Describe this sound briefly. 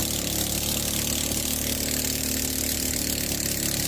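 Small fishing boat's engine running steadily at a constant pitch under way, over a rush of water and wind.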